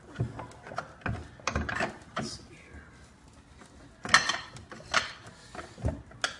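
Scattered metal clicks and knocks from a hand-turned bearing puller and the steel side cover of an e-bike hub motor as the cover is worked loose, with a few louder clanks a little past the middle.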